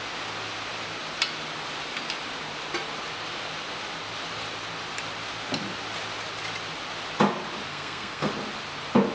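Scattered metal clinks and knocks from a long wrench and 22 mm socket working on the front strut mounting bolts, over a steady hiss. The two loudest knocks come near the end.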